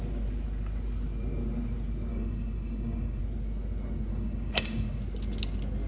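Golf club striking a teed ball: one sharp crack of a tee shot about four and a half seconds in, over a steady low background rumble.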